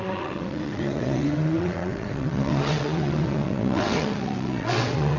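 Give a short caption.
Car engines revving and accelerating one after another, each pitch sweeping upward, with several short rasps of exhaust noise on top.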